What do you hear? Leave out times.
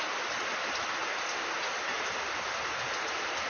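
Steady rain falling on leaves and grass, an even hiss throughout.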